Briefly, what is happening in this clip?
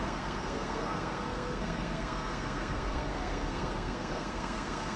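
Steady rushing road and wind noise of a motorcycle ride, with a heavy low rumble and a faint steady whine underneath.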